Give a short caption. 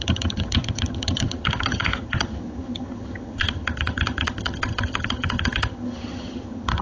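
Typing on a modded Keychron K4v2 mechanical keyboard fitted with Krytox 205g0-lubed Gateron Milky Yellow linear switches and Durock V2 stabilizers, its case dampened with polyfill and painter's tape for a deeper, 'thocky' sound.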